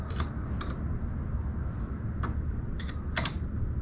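A few sharp, short clicks, the loudest about three and a half seconds in, as a Honda CA160 engine is turned over slowly by hand with a wrench on the points-cam bolt to check whether the contact-breaker points open and give a spark. A steady low hum runs underneath.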